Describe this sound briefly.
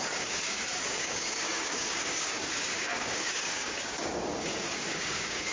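Stone hopper cars of a long freight train rolling past close by: a steady clatter of steel wheels over the rail joints, thick with sharp clicks and knocks.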